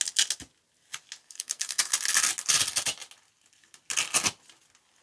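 Very strong Velcro fastener on a makeup brush pouch being pulled apart in three tears: a short one at the start, a longer one about two seconds in, and a brief one about four seconds in.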